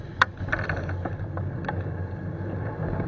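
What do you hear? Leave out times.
Wind and road noise on a bicycle's handlebar-mounted camera as the bike rides along.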